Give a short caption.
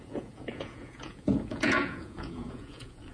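Eating sounds: a metal fork clicking and scraping on a plate, with chewing and crunching of pasta and lettuce.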